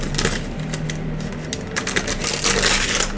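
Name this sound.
foil wrapper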